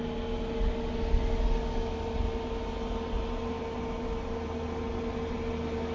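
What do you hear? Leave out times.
Small tractor engine running steadily while it tows a track groomer over sand, growing louder as it comes closer, with a couple of brief low bumps.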